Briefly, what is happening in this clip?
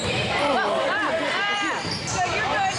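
Basketball dribbling and bouncing on a hardwood gym floor during play, with players' shoes squeaking and voices calling out, all echoing in a large gym.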